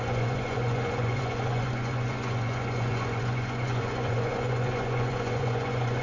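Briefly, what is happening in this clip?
Small handheld rotary grinder running with a steady high whine as it grinds down the peened-over pins on a heater control. After a few short breaks a drill press runs with a low hum, drilling pilot holes into the control's metal base ready for tapping.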